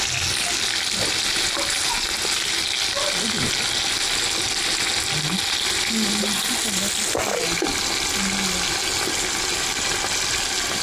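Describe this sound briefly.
Pork fat slices sizzling steadily in hot rendered fat in a cast-iron cauldron over a wood fire.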